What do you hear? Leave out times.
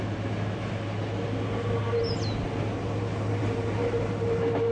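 Meitetsu 2000 series μSKY electric trains running slowly through the station throat, their wheels clattering over rail joints and points.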